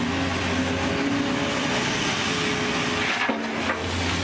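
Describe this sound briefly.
Diesel engine and hydraulics of a Volvo crawler excavator working steadily through a dig-and-load cycle, with a Volvo articulated dump truck's engine running beside it. The engine note rises and falls slightly as the machine works.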